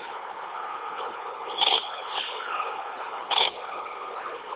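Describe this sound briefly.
Rainforest ambience.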